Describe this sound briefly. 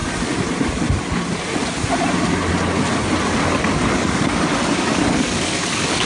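Wind rushing over the microphone and the steady hiss of skis sliding over snow.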